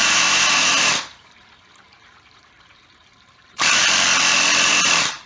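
Small air compressor running in two short bursts, each lasting a second or so, a loud noisy rush with a steady whine on top, pressurising a 3D-printed tank held under water for a leak test.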